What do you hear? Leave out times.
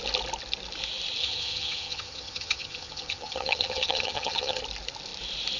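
Scuba diver breathing through a regulator, heard underwater.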